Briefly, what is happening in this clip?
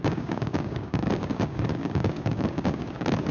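Fireworks display: many aerial shells bursting in rapid, unbroken succession, the booms and crackles overlapping into one continuous barrage.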